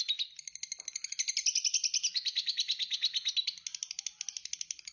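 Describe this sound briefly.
Fischer's lovebird calling.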